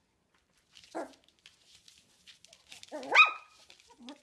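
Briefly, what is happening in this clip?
Puppies barking in play.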